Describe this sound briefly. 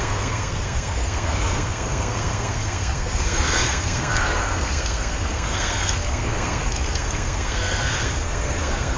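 Creek water flowing steadily under a low outdoor rumble.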